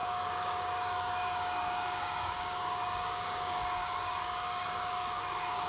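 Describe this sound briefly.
Handheld electric paint spray gun running while spraying paint onto wood: a steady, unchanging whine over the hiss of the spray.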